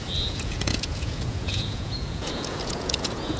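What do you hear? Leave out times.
Knife whittling a small wooden stick: scattered sharp snicks as the blade cuts into the wood, over a steady low background with faint bird chirps.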